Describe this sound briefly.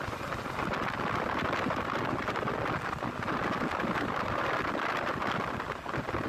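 Wind rushing over the microphone of a motorcycle riding at highway speed, a loud, wavering rush that covers the engine and road noise.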